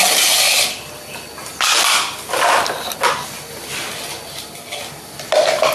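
Clatter and scraping of a plastic toy truck and plastic bowl on a tiled floor as baby monkeys knock them about. There is a longer scrape of about a second at the start, then a few short knocking bursts, the last near the end.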